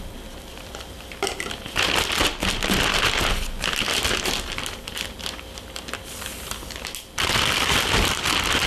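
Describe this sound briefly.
Thin plastic bag crinkling and rustling as it is worked by hand to mix flour and sugar into pancake mix, in several bursts.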